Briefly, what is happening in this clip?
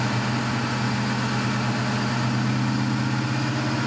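Twin-turbo 2003 Mustang Cobra's 4.6-litre V8 idling steadily on a chassis dyno, with no revving.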